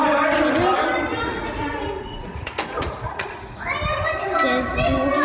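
Children's voices, high-pitched chatter and calls, with a couple of short sharp clicks about two and a half seconds in.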